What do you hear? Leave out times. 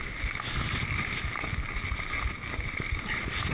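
Giant Trance 1 mountain bike ridden fast over a rough grassy dirt trail: a steady rush of tyre and wind noise, broken all the way through by frequent short knocks and rattles as the bike hits bumps.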